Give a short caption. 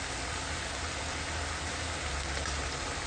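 Minced meat and chopped onion sizzling steadily in a nonstick frying pan as they are stir-fried and broken up, with scraping from the utensils.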